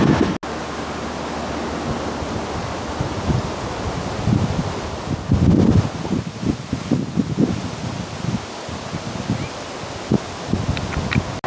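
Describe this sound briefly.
Wind buffeting the microphone over an outdoor background.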